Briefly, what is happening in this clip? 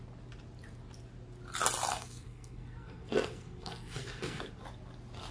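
Close-miked eating of crispy breaded fried fish: irregular crunching bites and chewing, with bursts of crackle scattered throughout.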